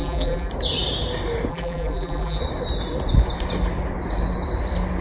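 Small birds singing, with quick runs of repeated chirps and trills, over a steady low background noise. There is one short soft thump about three and a half seconds in.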